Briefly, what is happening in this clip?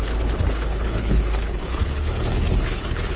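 Heavy rain hitting a car's roof and windshield, heard from inside the cabin, over the steady low rumble of the car moving along a wet street, with many short irregular knocks.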